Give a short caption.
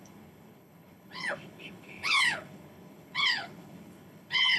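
Newborn kitten mewing as it is bottle-fed.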